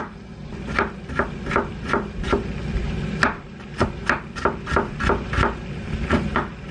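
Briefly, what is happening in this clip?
Kitchen knife cutting a cucumber into thin strips on a wooden cutting board.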